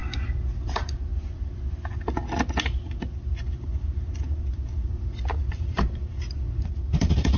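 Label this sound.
impact wrench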